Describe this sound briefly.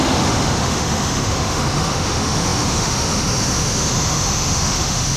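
Fire apparatus diesel engines idling: a steady low engine drone, with a few light clicks and indistinct voices over it.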